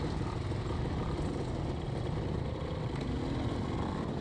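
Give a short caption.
Dirt bike engines revving up and down with repeated rises and falls in pitch, heard from on board a bike as it rides the trail.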